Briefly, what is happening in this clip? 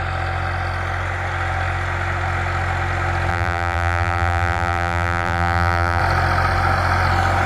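Massey Ferguson 260 turbo tractor's diesel engine running steadily under load, pulling an eleven-tine cultivator through the soil.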